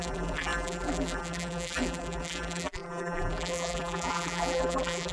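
Metal skimmer scraping and clinking against a kazan as plov rice is scooped and turned, with a few sharp clicks. Indistinct voices murmur in the background. There is a short break about three seconds in, and the sound is louder after it.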